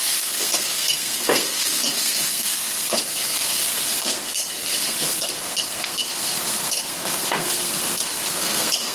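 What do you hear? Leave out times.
Paneer cubes and onion sizzling in hot oil in a large iron kadai, stirred and tossed with a flat metal spatula that scrapes and clinks on the pan. The sizzling is continuous, with two very brief dropouts.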